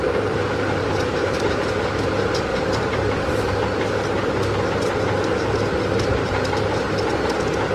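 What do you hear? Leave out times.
Large steel scissors snipping through folded paper in a run of faint, short snips, over a steady mechanical hum.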